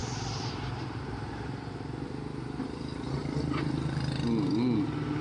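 Tracked rice combine harvester's diesel engine running under load as the machine crawls up a steep ramp, getting louder and heavier a little past halfway.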